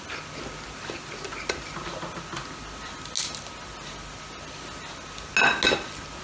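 Crisp fried dried fish being broken apart by hand over a plate: a single click about three and a half seconds in, then short, loud crackles twice near the end.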